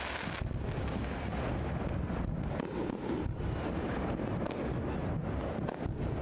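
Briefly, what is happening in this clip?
Fireworks display: aerial shells bursting in a rapid, irregular string of bangs over a steady rumble.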